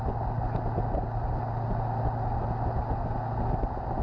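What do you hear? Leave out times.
The Lexus IS F's 5.0-litre V8 heard at the tailpipes through an X-Force cat-back exhaust with stock headers, running steadily while the car drives, over road and wind noise.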